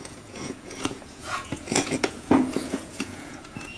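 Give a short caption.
Handling clicks and rattles of a plug and wires at a power strip.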